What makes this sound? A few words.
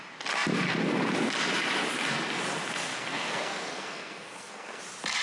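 hockey puck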